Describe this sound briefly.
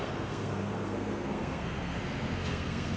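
Street traffic: cars passing and engines running steadily in the street.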